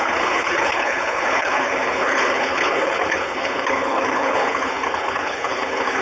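Tractor engine running steadily, heard from inside the cab, with a few short clicks and rattles now and then.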